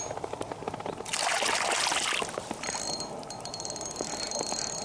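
Water splashing for about a second, then the steady fine whir of a spinning reel being wound in.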